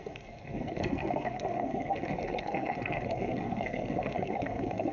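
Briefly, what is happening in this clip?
Scuba diver breathing underwater through a Scubapro regulator.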